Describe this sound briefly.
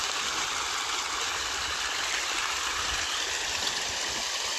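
A large mass of pond fish thrashing and splashing at the water's surface in a feeding frenzy, making a continuous churning splash.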